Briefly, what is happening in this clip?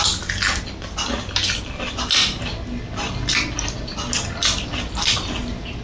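Close-up eating sounds: wet chewing and lip smacks, irregular and sharp, as chicken curry and rice are eaten by hand.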